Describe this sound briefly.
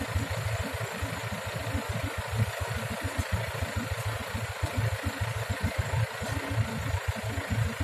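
Yanmar AW70V combine harvester's diesel engine running steadily at a constant speed, a dense low rumble, while grain is being unloaded into sacks at its outlet.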